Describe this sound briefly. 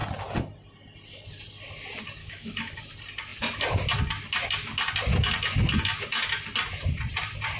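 Hand rubbing down the bare metal frame tube of a fat bike.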